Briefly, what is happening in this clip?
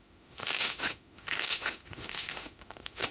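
Hands pressing, pulling and stretching a thick, sticky slime, giving irregular crackles and pops in busy bursts with short quiet pauses between them.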